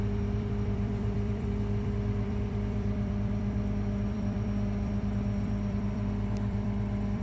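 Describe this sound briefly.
Diesel engine of a Jackson 6700 track tamper running at a steady speed, heard from the operator's cab as a constant low drone with a steady hum.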